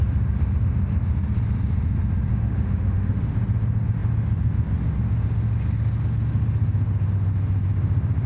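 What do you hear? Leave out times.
Norfolk Southern diesel freight locomotives passing close by, their engines running with a loud, steady low drone over the rumble of wheels on rail.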